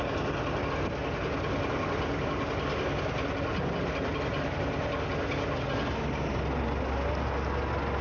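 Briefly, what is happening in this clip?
Heavy diesel engine idling steadily.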